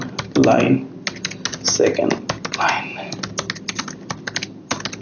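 Typing on a computer keyboard: a quick run of sharp keystroke clicks with brief pauses between words.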